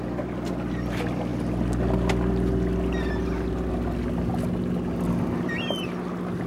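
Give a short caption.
Sportfishing boat's engine running with a steady hum.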